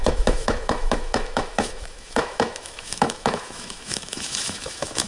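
Sharp, rhythmic knocking: a quick run of about ten knocks at roughly five a second, then a few slower pairs. It is made deliberately as noise to warn bears that a person is in the forest.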